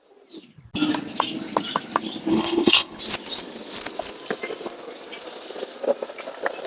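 Machete cutting and scraping at the corm of a banana sucker, paring away weevil-damaged tissue: scattered short knocks and scrapes, the loudest about three seconds in, after a near-silent first second.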